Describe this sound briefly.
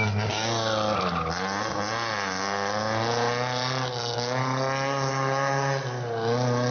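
Slalom competition cars driving a tight course, their engines revving up and falling back again and again between gates, with tyres squealing.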